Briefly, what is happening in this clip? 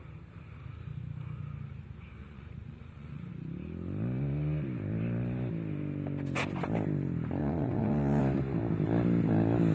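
Kawasaki KFX400 quad's single-cylinder four-stroke engine through a full HMF exhaust, revving up and down repeatedly as it is ridden over the track.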